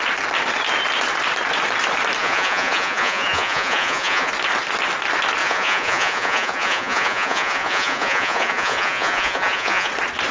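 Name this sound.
audience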